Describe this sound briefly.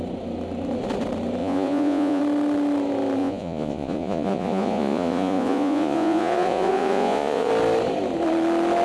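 1964 Ford Mustang race car's 289 Windsor V8, heard from inside the cabin, running hard at racing speed. Its note climbs under acceleration and drops sharply at the gear changes and lifts, several times over.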